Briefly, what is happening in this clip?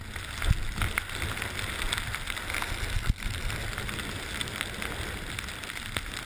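Skis hissing through deep powder snow on a steady downhill run, with wind rumbling on the microphone and the odd low thump from the bumps of the descent.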